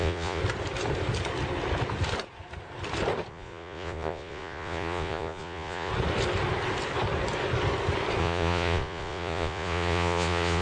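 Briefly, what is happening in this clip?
Wind buffeting the microphone of a camera hung around a cyclist's neck while riding, with steady rumbling noise from the ride.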